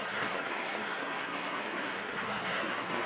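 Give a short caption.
Steady jet engine roar and hiss from a Boeing 777-200LR's GE90 turbofans running during pushback.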